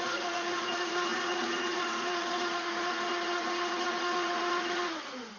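Countertop blender running steadily as it purées a thick tzatziki mix, with a tamper pushed down through the lid. About five seconds in it is switched off and the motor winds down, its pitch falling.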